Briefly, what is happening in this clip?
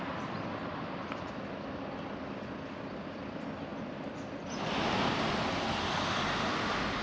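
Street traffic noise on a wet road: a steady hiss.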